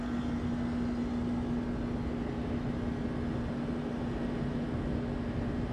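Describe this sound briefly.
Trane XB13 heat pump outdoor unit running in its defrost cycle, the compressor humming steadily while the fan is stopped.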